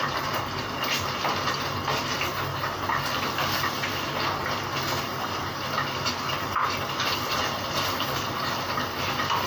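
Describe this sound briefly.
A spoon stirring and scraping chicken pieces around a frying pan, clinking against the pan.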